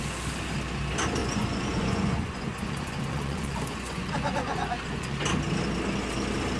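Sportfishing boat's engine running steadily, with wind and sea noise and a couple of short clicks.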